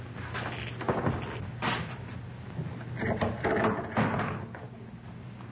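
Scattered knocks and rustles, several short sounds with a denser run a few seconds in, over a steady low hum from an old film soundtrack.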